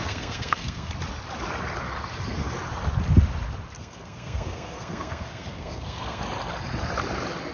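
Wind buffeting the microphone at the shore, over the steady wash of surf, with the strongest gust a little under three and a half seconds in.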